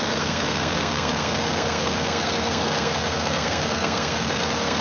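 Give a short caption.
Light aircraft's engine and propeller running steadily in flight, heard loud from inside the cockpit as a constant drone with rushing air noise and no change in power.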